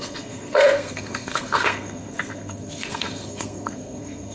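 Hands handling unboxing packaging: rustling and crinkling of a plastic bag and paper leaflets. It comes in irregular bursts, loudest about a second in and again just before two seconds, then fades to a few faint ticks.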